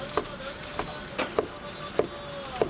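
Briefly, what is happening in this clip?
Cleaver chopping steamed sundae (Korean blood sausage) on a wooden cutting board.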